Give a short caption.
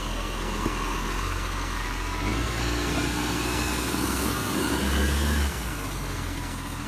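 Automated side-loader garbage truck running close by: a steady diesel drone under whines that rise and fall from its hydraulics.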